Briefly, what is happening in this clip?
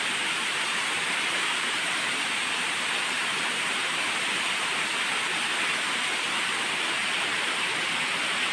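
Heavy rain pouring steadily, a dense even hiss, falling on the corrugated roof overhead and the waterlogged ground, with runoff streaming off the roof edge.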